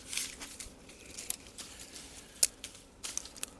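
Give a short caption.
Small dry twigs being snapped by hand.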